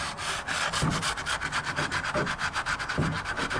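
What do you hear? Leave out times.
Hand sanding of an aluminium boat hull with an abrasive pad.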